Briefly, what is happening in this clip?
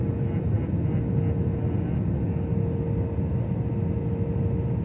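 Steady cabin noise of a jet airliner in flight: an even low rumble of engines and airflow with a steady hum running through it.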